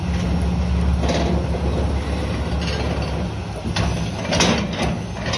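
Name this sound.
excavator engine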